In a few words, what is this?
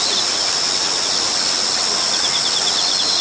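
cricket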